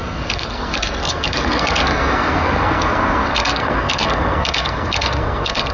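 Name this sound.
camera shutter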